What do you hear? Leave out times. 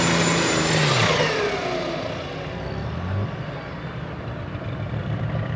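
John Deere Super Stock pulling tractor's turbocharged diesel engine running flat out under the load of the sled.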